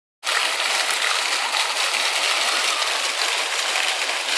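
Splash-pad fountain jets spraying water that patters and splashes steadily onto the paving, starting about half a second in.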